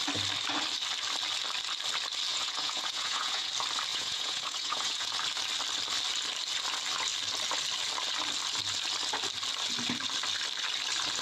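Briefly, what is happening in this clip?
Chicken necks deep-frying in hot oil in a pan: a loud, steady sizzle with fine crackling throughout.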